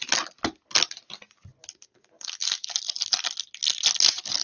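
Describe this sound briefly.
Plastic-and-foil wrapper of a Topps Chrome baseball cello pack being torn open and crinkled by hand. The crinkling comes in two spells with a sparser lull between them.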